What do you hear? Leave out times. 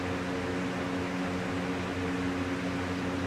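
An electric fan running, a steady whirring hum with no change.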